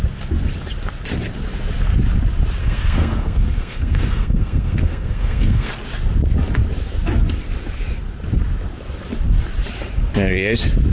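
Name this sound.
wind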